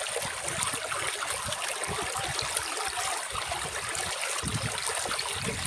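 Shallow river water running and gurgling over rocks and stones: a steady babble.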